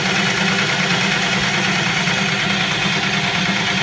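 Steady mechanical hum with a rush of air, the constant running noise of an indoor shooting range's ventilation system.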